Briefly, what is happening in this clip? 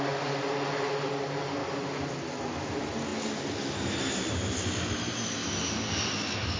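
E-2C Hawkeye's twin turboprop engines and propellers during an arrested landing on a carrier deck: a loud rush at touchdown.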